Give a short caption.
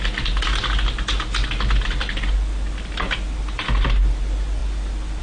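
Typing on a computer keyboard in bursts.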